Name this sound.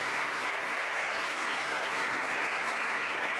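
applause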